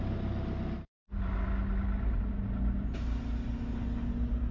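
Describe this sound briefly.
Heavy diesel engine running steadily.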